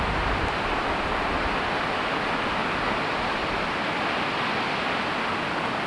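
Steady rushing of a tall waterfall heard from high on the canyon rim, with a brief low rumble of wind on the microphone in the first second.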